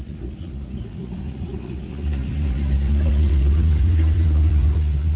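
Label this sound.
engine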